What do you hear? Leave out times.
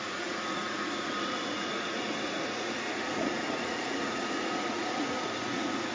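iRobot Roomba 625 Pro robot vacuum running.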